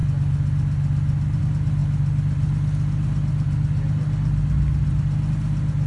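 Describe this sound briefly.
Jeep engine running steadily at low idle: a low, even hum that holds the same pitch throughout, with no revving.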